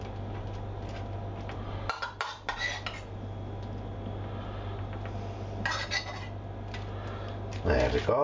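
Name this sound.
spoon and bowl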